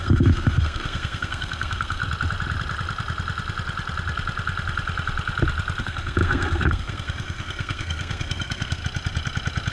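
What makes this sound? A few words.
boat motor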